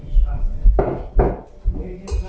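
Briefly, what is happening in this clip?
Kitchen clatter: dishes and utensils knocking and clinking on a counter, with dull low thumps in between.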